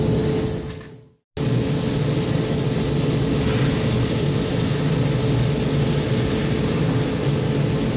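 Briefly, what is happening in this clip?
A 12 kW fiber laser cutter's head cuts carbon steel plate, making a steady hiss of assist gas and molten metal blowing through the cut.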